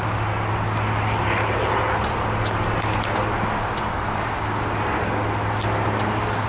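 Cessna 172B's six-cylinder Continental O-300 engine running steadily at low power on the ground, warming up with its two newly fitted cylinders, with a few light clicks over it.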